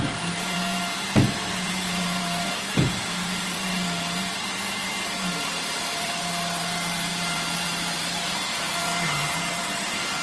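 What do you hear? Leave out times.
Bagless upright vacuum cleaner running steadily, a motor whine over a rushing hiss. Several sharp knocks stand out.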